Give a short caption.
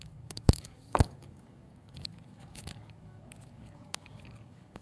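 Handling noise from a phone held close to its microphone: irregular taps and clicks.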